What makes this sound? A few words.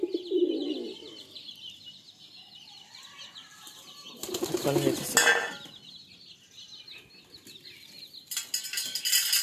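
pigeon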